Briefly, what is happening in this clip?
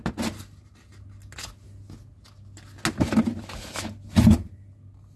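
Pages of a large paper instruction booklet being turned and pressed flat on a table.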